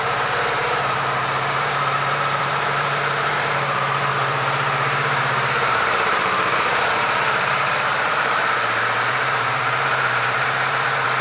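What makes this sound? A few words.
motorcycle engine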